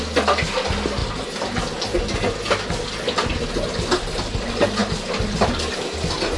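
A kitchen knife cutting shallots and chillies on a wooden cutting board: scattered, irregular short knocks over a steady hiss.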